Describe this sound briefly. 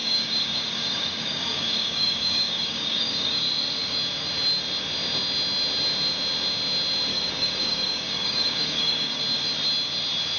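Haas VF-5/50 vertical machining center powered up and running, giving a steady high whine over a hiss.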